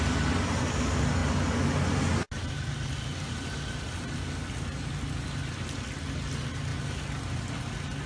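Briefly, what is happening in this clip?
Engines of golf-course maintenance machines running steadily.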